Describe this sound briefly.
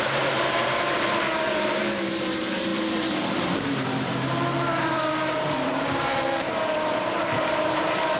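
A pack of GT3 race cars passing at racing speed, several engines overlapping, their revs repeatedly climbing and dropping through gear changes.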